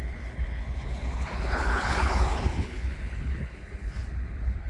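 CN freight diesel locomotives (GE ES44AC and ET44AC units) running in a distant, low rumble, with wind buffeting the microphone. About two seconds in, a brief rush of noise rises and fades.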